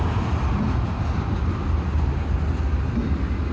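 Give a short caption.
Freight train cars rolling past at trackside: a steady low rumble of steel wheels on rail, with scattered sharp clicks as the wheels pass over rail joints.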